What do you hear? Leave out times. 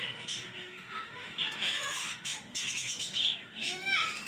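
A small flock of budgerigars chirping and warbling together, a busy, overlapping chatter of short rising and falling chirps.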